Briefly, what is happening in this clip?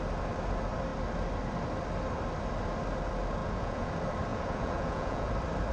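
Steady flight-deck noise of a Boeing 737-800 on final approach: a constant rush of air with a faint steady hum running through it.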